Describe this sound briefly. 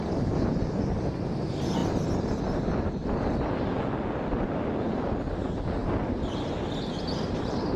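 Go-kart racing flat out, heard from on board the kart: a continuous loud run of drive noise and rushing air on the microphone.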